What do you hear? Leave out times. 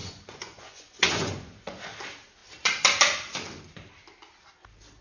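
A hammer striking a door frame in bursts of quick blows, knocking the trim loose to tear it out.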